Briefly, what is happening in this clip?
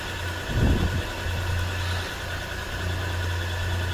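A steady low hum like an engine idling in the background.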